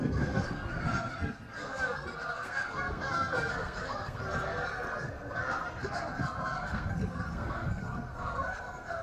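A large flock of Canada geese honking in flight, many calls overlapping without a break.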